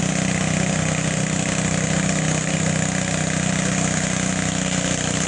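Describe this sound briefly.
Small garden tractor engines running hard under load while pulling a weight-transfer sled, a loud steady drone.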